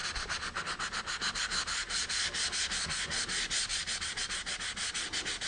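Fine-grit sandpaper on a sanding pad rubbed quickly back and forth, about seven strokes a second, over a fin fillet of carpenter's wood filler and cured epoxy on a fiberglass rocket. This is the feathering of the fillet's edges to blend them smooth into the body tube.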